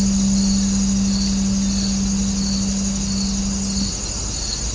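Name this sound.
insect trill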